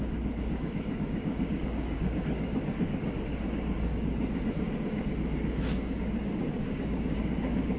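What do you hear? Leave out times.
TE-90 electric light rail train running along the track: a steady low rumble with fast rhythmic rattling.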